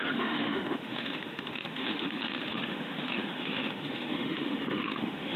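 Irregular scratching, rustling and small clicks of a hand working inside a barn owl nest box right beside the nest camera's microphone, clearing out the cavity.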